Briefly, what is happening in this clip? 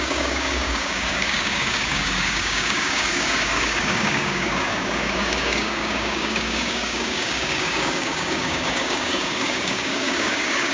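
Electric model trains running round a layout: a steady whirr and rattle of small motors and wheels on the track. It swells and fades several times as the trains pass.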